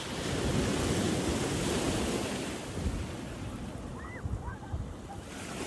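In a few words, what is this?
waves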